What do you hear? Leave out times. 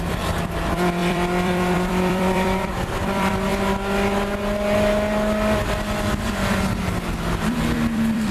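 Race car engine heard from inside the stripped, roll-caged cabin under hard running. Its note climbs slowly and falls back several times as the car accelerates, shifts and lifts.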